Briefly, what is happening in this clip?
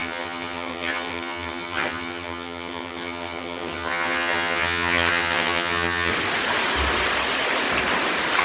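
Pool water splashing and lapping as a person swims, with a continuous churning of the water.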